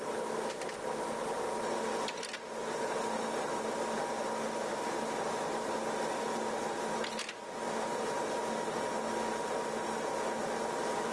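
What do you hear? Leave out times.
1952 Brown & Sharpe automatic lathe running through its cycle, turning small rivets: a steady, loud mechanical run with a constant hum.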